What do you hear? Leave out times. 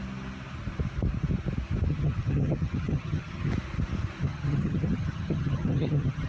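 Steady low hum of a fan.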